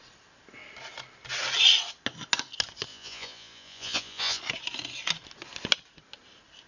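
Handling noise as a camera is set up and propped on a wooden desk: a loud rubbing rasp about a second in, then a run of light clicks and knocks as it is shifted into place.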